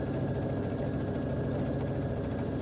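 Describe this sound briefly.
Electric sewing machine running continuously at a steady speed, stitching through water-soluble film.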